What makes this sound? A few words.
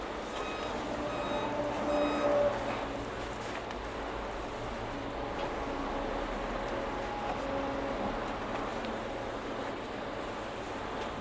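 wash brush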